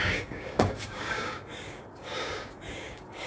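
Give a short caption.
A man breathing hard and fast from the exertion of burpees.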